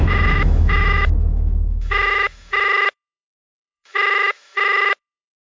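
A mobile phone's ringback tone heard over its speakerphone while the call is still unanswered: three double rings, about two seconds apart. A low drone fades out under the first two rings.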